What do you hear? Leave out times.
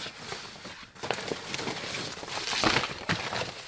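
Large fresh green leaves rustling and crinkling as they are handled and laid flat onto a bed frame of log poles, with scattered light knocks of wood.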